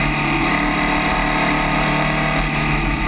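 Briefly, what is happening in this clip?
Formula First race car's engine running hard on track, picked up by the onboard camera. Its pitch rises and falls slowly with the car's speed.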